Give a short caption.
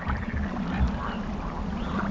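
A chorus of frogs croaking.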